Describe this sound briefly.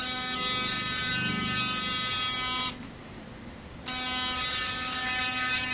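Philips Sonicare electric toothbrush's magnetic oscillator drive running bare out of its handle.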